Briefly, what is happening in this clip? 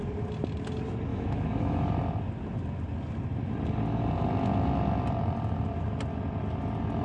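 A 2007 MCI D4500CL coach's Caterpillar C13 diesel heard from inside the cabin.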